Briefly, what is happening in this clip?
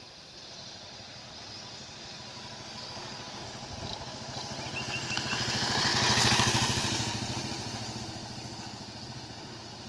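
Motorcycle engine running on the move.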